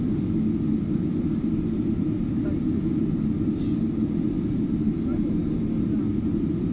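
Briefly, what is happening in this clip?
Cabin noise of a Boeing 777-200LR on its takeoff roll: the GE90 engines run at high thrust under a steady low rumble from the runway.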